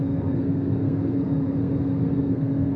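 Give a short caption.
Airbus A320's CFM56-5B engines running at takeoff power during the initial climb, heard inside the cabin: a loud, steady drone with a constant low hum.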